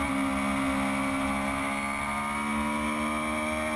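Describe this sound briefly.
Stock 2004 Honda CBR600RR's inline-four engine at high revs on track, heard from on board: its note rises and falls with throttle through the corners, with a few quick breaks in the note as it shifts gear.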